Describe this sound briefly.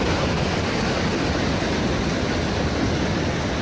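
Water pouring over the low stone weirs of a spring-fed pond.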